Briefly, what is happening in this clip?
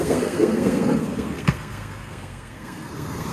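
Pickup truck with a front plow blade pushing heavy snow, its engine running and the snow rushing off the blade as it passes.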